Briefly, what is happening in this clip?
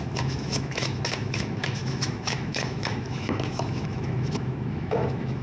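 Oracle cards being shuffled by hand.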